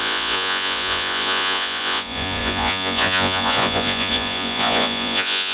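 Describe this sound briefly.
Handheld angle grinder running, grinding a forged steel antler with a steady, slightly wavering whine.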